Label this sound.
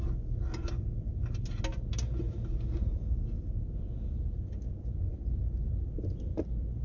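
hands handling parts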